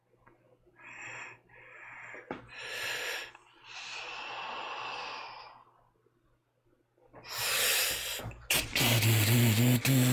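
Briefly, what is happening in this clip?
A man breathing close to the microphone.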